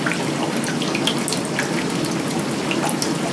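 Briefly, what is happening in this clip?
Thin stream of water trickling from a kitchen faucet into a stainless steel sink, with many irregular drips and splashes ticking on the metal.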